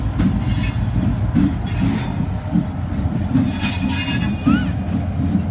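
CSX diesel-electric locomotives rolling slowly past, their engines rumbling steadily. Short bursts of high wheel squeal come about a half, one and a half and three and a half seconds in.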